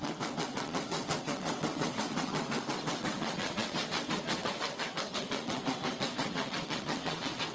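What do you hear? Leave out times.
Steam train heard from an open carriage window: the locomotive's exhaust chuffing in a rapid, even beat, mixed with wheel-on-rail noise and wind rush.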